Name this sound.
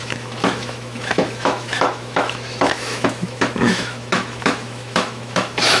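spoon and pot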